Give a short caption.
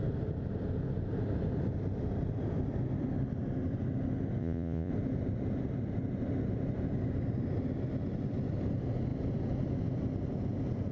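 Steady drone of a small single-engine propeller plane's engine and propeller in flight, heard from inside the cabin, with the rush of air over the airframe.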